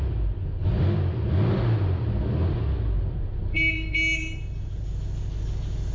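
A VW split-window bus's air-cooled flat-four engine running, its pitch rising and falling a little before settling to a steady idle, with two short toots of the bus's horn about three and a half seconds in.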